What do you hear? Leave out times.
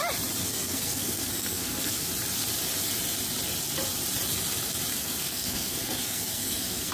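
Oil sizzling steadily in a frying pan of sliced onion, garlic and bell pepper strips, stirred with a wooden spatula.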